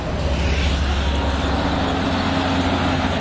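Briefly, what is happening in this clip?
Heavy diesel trucks passing close on the highway: a deep, steady engine rumble with tyre and road noise.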